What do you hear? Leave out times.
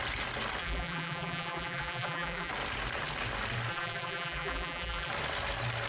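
Frozen croaker fish pieces frying in oil in a frying pan on low heat: a steady, dense sizzle and crackle of bubbling oil, with a low hum underneath.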